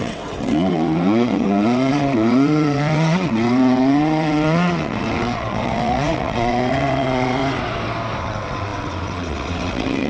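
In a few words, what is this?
dirt bike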